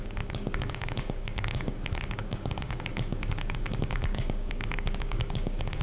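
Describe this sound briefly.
Continuous typing on an Epomaker x Feker Galaxy 80 mechanical keyboard with factory-lubed AKKO V3 Cream Black Pro linear switches, PBT doubleshot keycaps and a polyfill-dampened case.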